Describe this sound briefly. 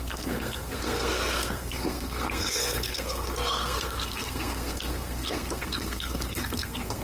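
People eating spaghetti squash: close-miked chewing and mouth sounds, with scattered small clicks and taps of forks in the squash shells.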